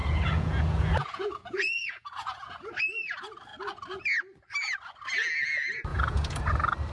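Turkey gobbling: a quick run of short low notes with higher arching calls over them, from about a half to five and a half seconds in. A steady low rumble lies under the golf-course footage before and after.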